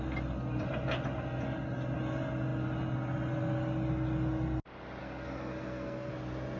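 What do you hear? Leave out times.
John Deere excavator's diesel engine and hydraulics running steadily as it digs wet mud.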